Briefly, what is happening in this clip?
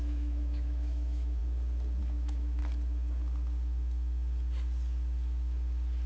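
Steady low electrical mains hum, with a faint steady higher tone over it and a few soft, scattered knocks.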